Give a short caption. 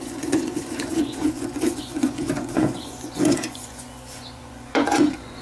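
Screws being worked out of a UPS's sheet-metal base plate with a screwdriver: scraping and rubbing with scattered clicks.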